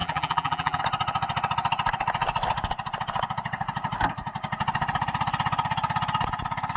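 Engine of a motorized outrigger boat running steadily at cruising speed, a rapid, even putter, with a single sharp knock about three and a half seconds in. The sound cuts off abruptly near the end.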